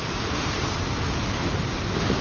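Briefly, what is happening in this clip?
Ocean surf surging over a lava flow where it enters the sea, with the hiss of hot lava meeting cold seawater.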